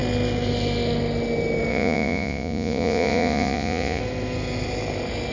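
Align T-Rex 800 electric RC helicopter in flight: the whine of its motor and rotor holds steady with its pitch gently rising and falling as it moves about.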